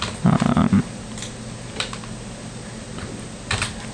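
Keys and buttons tapped on a computer keyboard and mouse: a quick run of clattering taps about half a second in, then a few scattered single clicks.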